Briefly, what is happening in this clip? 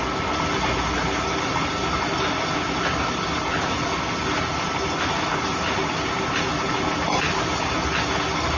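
Food deep-frying in hot oil.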